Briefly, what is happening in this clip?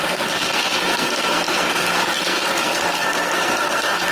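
Thermomix TM5 motor running at speed 5, its blade grinding frozen fruit pieces into sorbet.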